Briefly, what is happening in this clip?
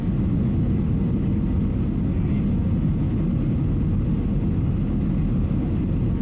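Airliner cabin noise on final approach: a steady low rumble of the jet engines and airflow past the extended flaps.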